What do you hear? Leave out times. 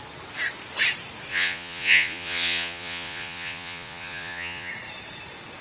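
Young long-tailed macaque screaming in distress while an adult handles it.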